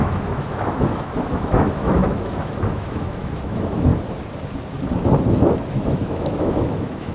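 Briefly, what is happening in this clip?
Thunderstorm: rolling peals of thunder over steady rain.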